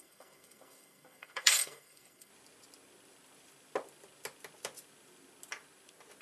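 Small brass Euro-cylinder lock parts clinking and clicking in the hands during assembly: a short metallic rattle about one and a half seconds in, the loudest sound, then a run of light, sharp clicks.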